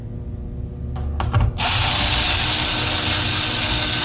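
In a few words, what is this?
electric screwdriver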